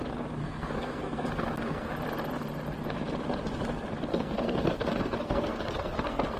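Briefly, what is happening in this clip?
Fezzari La Sal Peak mountain bike ridden down a rough dirt trail: a steady rush of wind on the handlebar camera's microphone mixed with tyre and frame rattle, and a few sharper knocks over bumps.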